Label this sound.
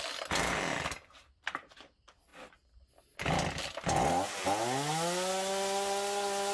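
chainsaw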